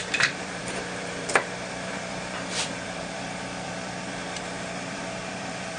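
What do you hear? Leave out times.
Steady hum of a hot air rework station's blower running.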